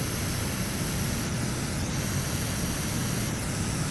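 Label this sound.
hum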